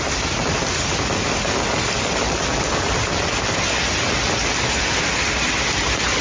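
Steady rain falling on a sidewalk and into puddles: an even hiss of countless drops, with scattered single drop ticks.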